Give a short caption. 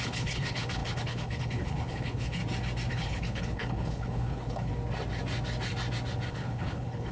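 A Prismacolor art marker's felt nib rubbing back and forth on paper in quick, continuous strokes as an area is filled in with colour, faint, with a few small clicks of the marker and a faint steady hum underneath.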